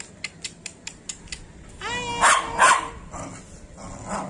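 Pet dog barking: a pitched call running into two sharp barks about halfway in and one more bark near the end, after a quick run of about seven light clicks.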